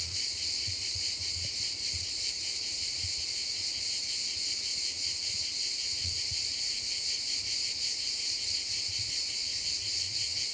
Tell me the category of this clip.
Soundscapes > Nature